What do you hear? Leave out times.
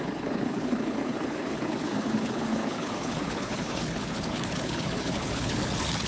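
Automatic car wash heard from inside the car: a steady rumble of the wash brushes and water spray beating on the windows and body.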